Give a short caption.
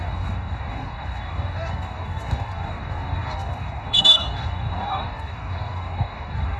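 Soccer match sounds: players' voices calling across the pitch over a steady low rumble, with sharp knocks of the ball being kicked.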